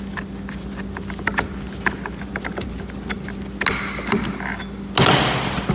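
Light clicks and taps as a Tolomatic rodless air cylinder is handled, then from about five seconds in a louder scraping rattle as its end block is worked off the cylinder tube. A faint steady hum sits underneath.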